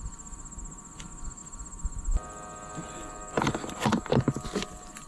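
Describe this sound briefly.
Night insects chirring steadily in a continuous high-pitched trill.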